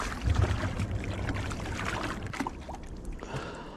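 Water splashing and sloshing against the rocks as a hooked walleye thrashes in the shallows at the bank, with short irregular splashes.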